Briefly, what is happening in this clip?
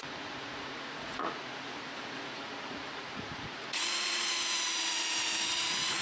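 Power drill boring holes into a plywood tabletop.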